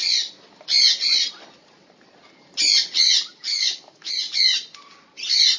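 Cockatiels squawking: repeated short, harsh calls in quick clusters, with a lull of about a second shortly after the start.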